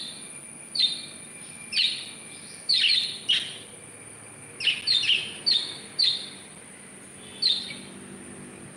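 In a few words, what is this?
bird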